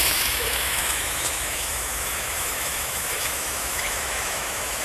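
Water spraying steadily from a garden hose nozzle in a shower pattern, emptying the water left in the hose.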